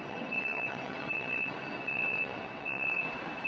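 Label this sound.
back-up alarm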